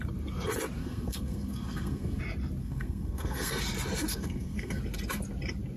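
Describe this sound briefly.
Close-miked mouth sounds of a person chewing a soft flatbread sandwich of meat and rice, with small wet clicks scattered throughout. A low steady hum sits underneath.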